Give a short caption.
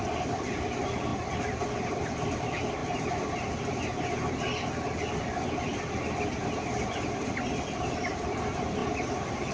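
A large flock of 18-day-old broiler chickens peeping and chirping all through, over a steady machine hum in the broiler house.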